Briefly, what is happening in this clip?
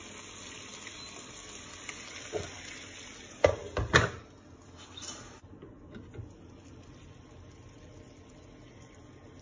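Hot Italian chicken sausages sizzling in a frying pan, a steady hiss.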